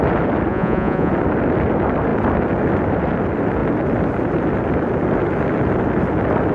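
Steady, loud wind buffeting the microphone, with no breaks or distinct events.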